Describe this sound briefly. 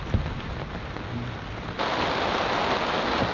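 Heavy rain pouring down in a steady, even hiss.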